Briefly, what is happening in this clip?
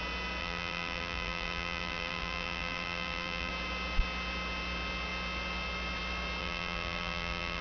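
Steady electrical hum and whine from a sewer inspection camera system, with several thin tones, some of them rising slowly in pitch.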